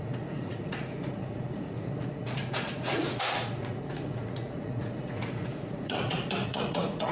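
Clicks and knocks of a plastic-and-metal airsoft rifle being handled: one sharp click about three and a half seconds in, then a quick run of about six clicks near the end.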